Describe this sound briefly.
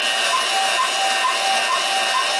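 Metal-cutting bandsaw running very faintly while it cuts steel bar stock.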